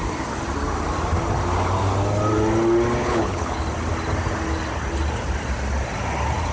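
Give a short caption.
A vehicle passing by.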